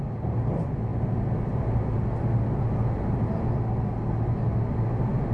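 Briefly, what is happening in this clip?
Meitetsu electric train running, heard from inside the carriage: a steady rumble of wheels on rail and running gear.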